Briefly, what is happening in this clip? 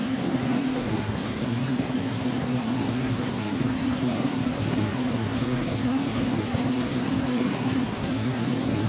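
Kamisori straight razor scraping through about a week of neck stubble.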